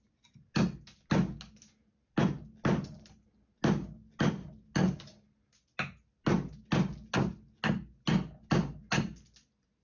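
Small hand axe chopping a thin conifer trunk propped point-down on a wooden stump: about fifteen sharp strikes, roughly two a second in short runs, each with a brief ring. The blows are cutting out a knot while shaping the trunk into a cone.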